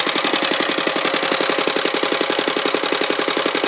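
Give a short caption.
Petter A1 single-cylinder air-cooled stationary engine running steadily, with a rapid, even firing beat.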